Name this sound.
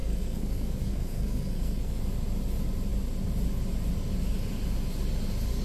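aircraft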